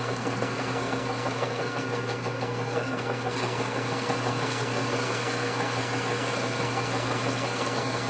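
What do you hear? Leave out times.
Metal lathe running under power during a turning cut.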